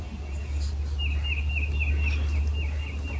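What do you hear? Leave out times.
Outdoor backyard ambience: a low rumble of wind on the microphone, with birds calling.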